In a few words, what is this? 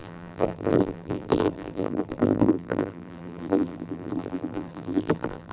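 hand tools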